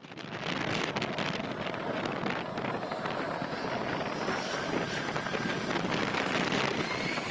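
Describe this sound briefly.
Airbus A320's CFM56 turbofan engines spooling up for takeoff.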